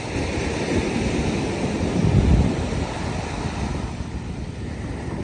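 Ocean surf breaking and washing up onto a sand beach, with wind rumbling on the microphone; the sound swells to its loudest about two and a half seconds in.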